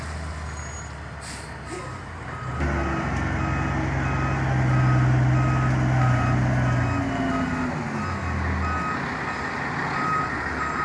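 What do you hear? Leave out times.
Dump truck's diesel engine running as it backs up.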